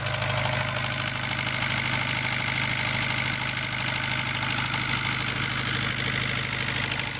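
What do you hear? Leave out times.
Perkins 4.108 four-cylinder diesel engine of a generator set running steadily with no load, warming up shortly after a cold start.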